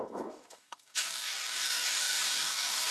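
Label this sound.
power tool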